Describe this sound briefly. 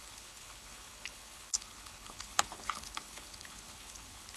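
Potato-and-cheese balls frying in shallow olive oil in a pan.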